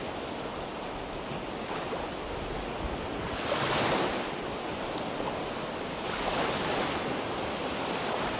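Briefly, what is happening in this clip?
Small waves breaking and washing up a sandy beach.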